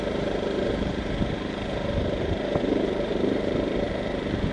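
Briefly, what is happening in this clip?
A small engine running steadily at an even speed, a constant drone with no changes or sharp events.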